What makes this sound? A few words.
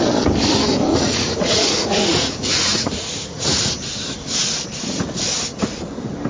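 steam locomotive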